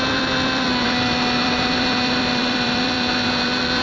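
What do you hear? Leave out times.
Hubsan Spyhawk's electric propeller motor whining steadily, heard from the camera mounted on the plane.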